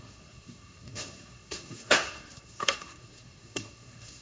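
Soft handling noises of trading cards and a wrapped card pack on a tabletop: a few light taps and rustles, the loudest about two seconds in.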